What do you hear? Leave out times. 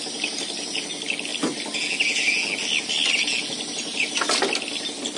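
Birds chirping over a steady low hum.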